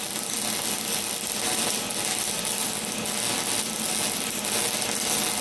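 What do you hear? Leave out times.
Arc welding a bead on steel pipe: a steady crackling hiss from the arc.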